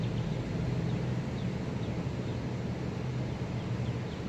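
Outdoor background: a steady low hum, with a small bird chirping a few short, high notes now and then.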